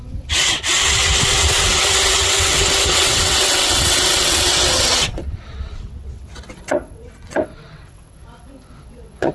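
Cordless drill-driver driving a long wood screw into timber, the motor running under load at a steady pitch for about five seconds before stopping. A few short sharp knocks follow.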